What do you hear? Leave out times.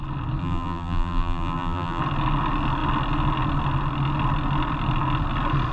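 Steady rumble of wind and road noise on a bicycle's handlebar-mounted camera while riding.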